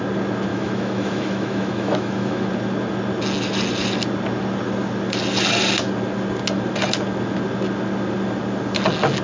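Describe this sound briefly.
Cordless drill driving screws: short bursts and clicks.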